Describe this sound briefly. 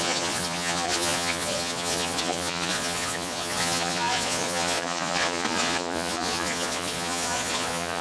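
Tap water running steadily into a steel bowl in a stainless sink as a raw squid is rubbed and rinsed by hand in it.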